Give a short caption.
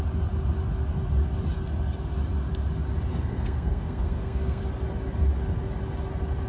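Passenger train running, heard from inside the carriage as it moves off along the platform.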